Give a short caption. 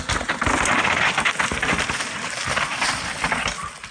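Downhill mountain bikes tearing past on a dry, loose, rocky dirt trail: tyres skidding and crunching through gravel and dust, with clattering from the bike.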